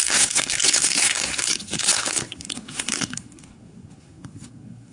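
Foil wrapper of a trading card pack being opened and crinkled in the hands, a dense crackle for about three seconds that then stops, leaving only a few faint ticks.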